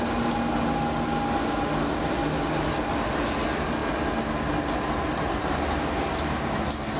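The Indian Pacific's NR-class diesel-electric locomotive rolling slowly past at close range as the train pulls in, its engine running steadily.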